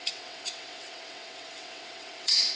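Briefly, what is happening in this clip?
Locking pliers working a drum brake shoe's hold-down spring retainer against its pin: a few scattered small metal clicks.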